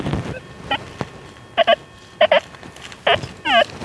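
XP Deus II metal detector speaker sounding about eight short warbling target beeps, several in quick pairs, each dipping and rising in pitch. A faint steady threshold hum runs underneath.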